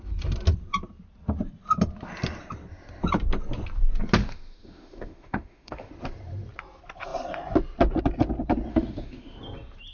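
Footsteps and rustling of a person walking over the forest floor, with irregular sharp knocks and clicks. Near the end a bird gives a short run of high chirps.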